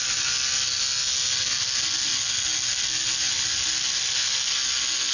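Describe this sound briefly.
Electric toothbrush buzzing steadily while brushing teeth, the sound muffled by the mouth.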